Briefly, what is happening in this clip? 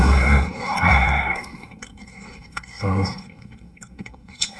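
A man eating instant cup noodles, slurping and sipping broth straight from the paper cup and chewing. There are short grunts.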